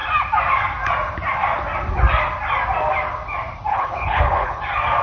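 A pack of beagles baying in full cry as they run a rabbit: many overlapping dog voices, with low rumbles swelling twice.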